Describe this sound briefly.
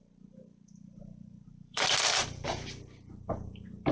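Tarot cards being shuffled.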